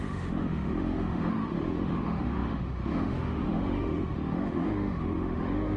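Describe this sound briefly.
Dirt bike engine running hard on a trail ride, its revs rising and falling continuously as the rider works the throttle.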